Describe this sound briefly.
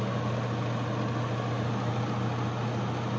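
Steady low hum over an even hiss from the paint booth's running equipment.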